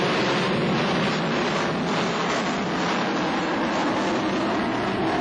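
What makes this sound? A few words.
jet aircraft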